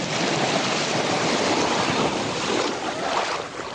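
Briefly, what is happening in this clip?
Small waves washing onto a sandy shore, mixed with wind blowing over the microphone: a steady, even rush of noise.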